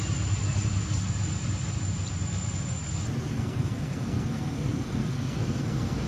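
Steady low rumble and hiss of outdoor background noise, with a faint thin high tone that stops about three seconds in.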